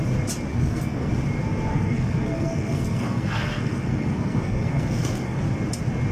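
Steady rumble of a commercial kitchen, with extraction fans running and a faint constant high tone, broken by a few sharp clicks and clinks of metal and one brief hiss about three seconds in.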